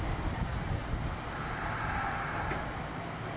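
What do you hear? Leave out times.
Kintetsu 1021 series electric train with a Hitachi GTO VVVF inverter braking into a station, heard from inside the car.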